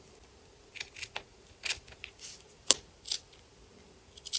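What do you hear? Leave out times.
Small scissors snipping thin cloth.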